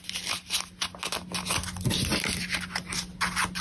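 Paper banknotes rustling and crinkling in short, irregular flicks as they are handled and tucked into a paper cash envelope.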